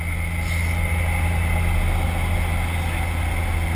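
Steady drone of a jump plane's engines and propellers heard inside the cabin: a deep hum with a fainter high whine over it.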